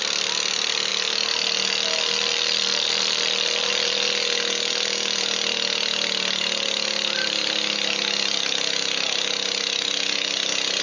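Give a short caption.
Garden tractor engines running hard in a tractor pull.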